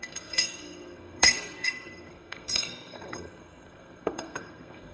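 Hammer tapping a steel drift in a boring mill spindle to knock out a Morse taper adapter holding a drill chuck: a series of sharp, ringing metal-on-metal strikes, three of them loudest about a second apart, then a few lighter clinks near the end as the taper comes free.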